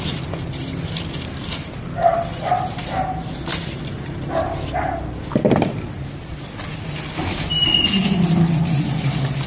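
A few short animal calls, the longest a low falling one near the end, with one sharp knock a little past the middle.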